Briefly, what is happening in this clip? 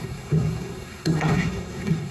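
Briouates sizzling in hot oil in a small frying pan, while a metal skimmer scrapes and knocks against the pan as they are turned and lifted out. There are a few sharp clinks.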